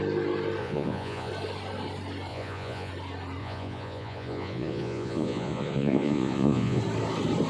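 Motorboat engine running steadily under way, over a haze of wind and water noise; the engine note grows louder and fuller about six seconds in.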